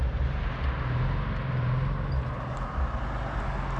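Car engines and road traffic, a steady low rumble with an engine hum that swells and eases.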